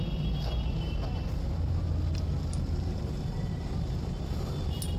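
Steady low rumble of a vehicle engine running nearby, with a few light metallic clicks as the gearbox parts are handled.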